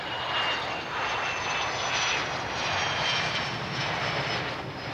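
F/A-18C Hornet's twin General Electric F404 turbofan jet engines running as the fighter rolls out after landing: a swelling rush of jet noise with a thin high whine gently falling in pitch.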